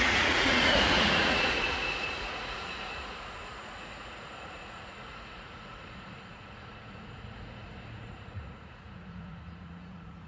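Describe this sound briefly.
Double-deck regional push-pull train approaching and passing at speed.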